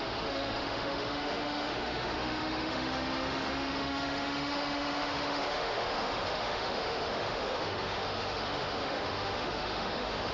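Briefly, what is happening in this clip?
Motorcycle riding along at road speed, its engine running under heavy wind rush on the microphone.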